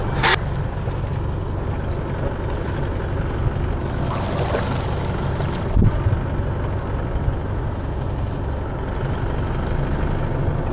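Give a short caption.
Engine of the Isuzu ute idling steadily at the boat ramp.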